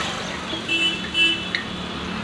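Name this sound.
road traffic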